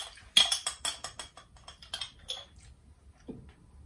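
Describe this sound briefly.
A spoon clinking and scraping against an olive jar as olives are dug out, in two quick runs of taps with a short ringing note.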